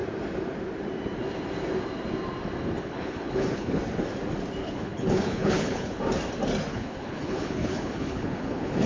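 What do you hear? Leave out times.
Hong Kong double-decker electric tram running on street rails, heard from its upper deck: a steady rumble with knocks from the wheels over the track.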